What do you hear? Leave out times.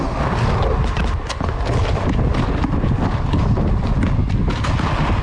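Running footsteps and a basketball being dribbled on concrete, with many quick knocks over a heavy, steady low rumble.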